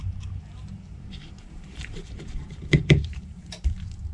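Small clicks and scrapes of a precision tri-point screwdriver working screws into the metal bracket inside an open iPhone, with two louder, sharper clicks a little past two and a half seconds in. A low hum runs underneath.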